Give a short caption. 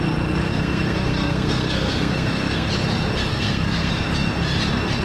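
Outdoor background noise.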